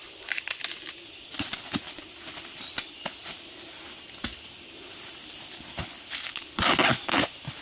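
Small rustles and clicks of dry leaves and bamboo-shoot husk being handled, then, about six and a half seconds in, a loud brief tearing crackle as the husk sheaths are stripped from a bamboo shoot.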